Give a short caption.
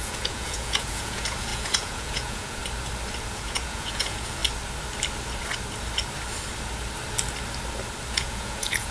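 A person biting into and chewing a soft pizza slider close to the microphone: small irregular mouth clicks and smacks, over a steady low hum.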